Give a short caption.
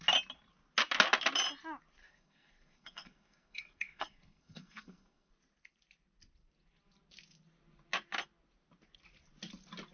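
Small glass tea glasses clinking against each other and knocking down onto a plastic tray in a string of separate light clicks.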